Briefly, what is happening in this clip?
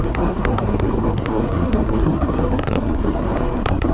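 Motorcycle riding at about 70 mph, heard as loud, steady wind noise inside the helmet. It is picked up by a lavalier mic wedged behind the helmet padding, with the visor not fully closed, and frequent small crackles run through it.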